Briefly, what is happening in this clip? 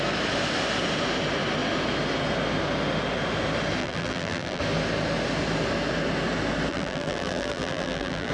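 Boeing 777-300's twin Rolls-Royce Trent 800 jet engines running at taxi power as the airliner taxis past: a steady jet whine over even noise.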